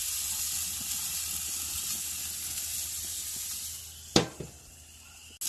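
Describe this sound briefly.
Steak sizzling on the grates of a Weber gas grill, a steady frying hiss.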